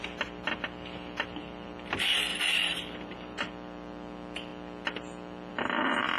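Cylinder head bolts being turned by hand into a scooter's aluminium cylinder head: scattered small clicks and ticks, with two short scraping bursts, one about two seconds in and one near the end.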